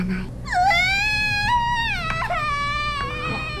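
A high-pitched, drawn-out wailing voice of an anime character, faint, held for about three seconds and dropping to a lower pitch partway through.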